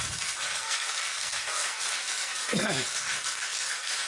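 Audience applauding, a steady patter of many hands. About three seconds in, one short loud vocal sound cuts through, falling in pitch.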